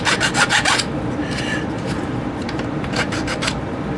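Hand file scraping a 3D-printed ABS plastic part in quick short strokes, about seven a second, to run down high spots on the print. The strokes stop about a second in and resume more faintly after about three seconds.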